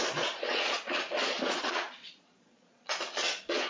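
Toy trains clattering and rattling as they are handled: dense runs of sharp clicks in two spells with a brief silence between.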